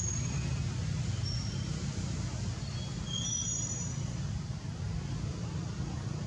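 Steady low outdoor rumble with several short, high chirps scattered through the first half.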